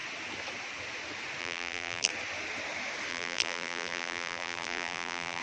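Steady rush of flowing stream water, with two sharp clicks near the middle, just over a second apart.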